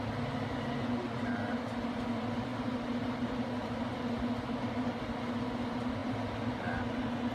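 A burning wood-stove insert giving a steady hum over an even rushing noise, running without change.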